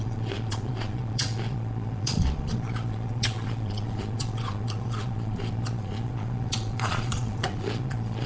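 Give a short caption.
Close-up chewing and biting of a raw orange bell pepper: irregular crisp crunches and wet clicks from the mouth. A steady low hum runs underneath.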